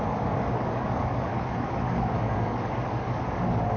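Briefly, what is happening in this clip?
Crickets trilling in one unbroken high note over a steady low hum and faint hiss.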